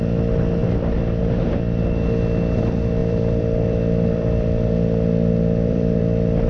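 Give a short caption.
A road vehicle's engine running at steady revs while cruising, under an even rush of road and wind noise.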